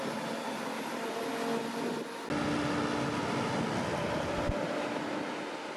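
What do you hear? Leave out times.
Claas Jaguar 950 self-propelled forage harvester running, picking up and chopping grass for silage: a steady machine drone with a hum of several steady tones.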